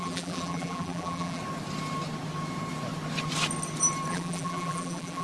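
Dogs wrestling and chasing on bare dirt, heard as a few faint scuffs and clicks, the loudest about three and a half seconds in, over a steady high-pitched tone and a low hum.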